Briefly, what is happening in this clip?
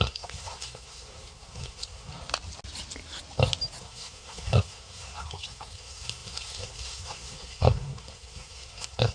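Sow and newborn piglets grunting in short, irregular grunts as the piglets nurse.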